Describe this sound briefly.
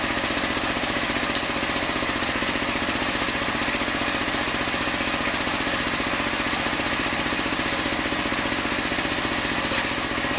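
Engine-driven homemade circular saw bench ripping coconut wood.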